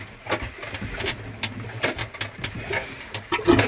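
Manual marine toilet hand pump worked by its lever, a run of strokes about two a second, pumping the excess water out of the bowl; the strokes grow louder near the end.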